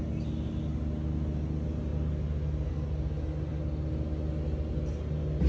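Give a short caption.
Sharp cracks of golf clubs striking balls.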